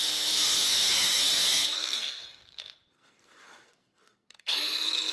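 Angle grinder cutting through a hardened-steel handsaw blade: a loud, steady grinding screech. About one and a half seconds in it stops and the disc winds down; after a pause of about two seconds it spins up again and cuts on.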